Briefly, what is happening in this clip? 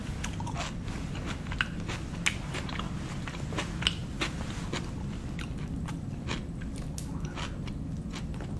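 Close-miked chewing of a mouthful of spaghetti carbonara.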